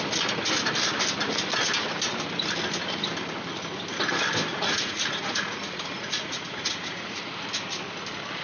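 Small farm tractor's engine running as it pulls a loaded trailer over a stony dirt track, the trailer clattering and knocking, fading as it drives away.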